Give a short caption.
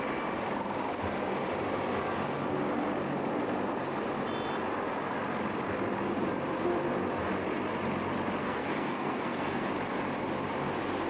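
CH-53E Super Stallion heavy-lift helicopter on the ground with its three turbine engines and seven-blade main rotor running as it taxis: a loud, steady noise.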